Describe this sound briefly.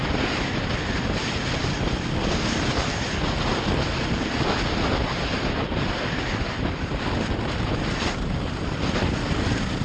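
KTM enduro motorcycle running under way along a gravel track, mixed with heavy wind buffeting on the camera microphone, a steady dense rumble throughout.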